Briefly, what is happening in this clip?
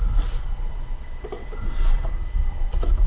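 A few sparse, soft clicks of a computer mouse and keyboard while code is edited.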